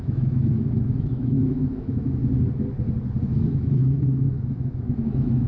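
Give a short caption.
Low, steady rumble of a car's engine and road noise heard from inside the cabin as the car creeps forward in slow traffic.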